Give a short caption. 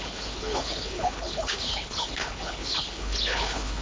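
Small birds chirping over and over in short, high, falling notes.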